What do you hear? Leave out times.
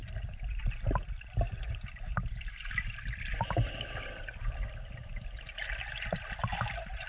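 Water gurgling and sloshing around a camera held underwater while snorkeling, with many small clicks and knocks.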